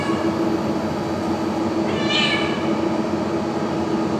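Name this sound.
cat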